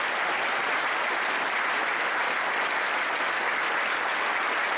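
A large audience applauding steadily, with the cast on stage clapping along.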